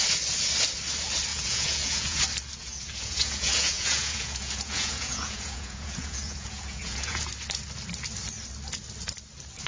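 A pile of dry leaves burning, crackling densely with many sharp pops, loudest in the first couple of seconds.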